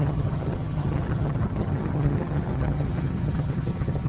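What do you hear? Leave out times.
DJI Phantom quadcopter's electric motors and propellers running in flight, a loud steady buzzing drone with wind buffeting the microphone.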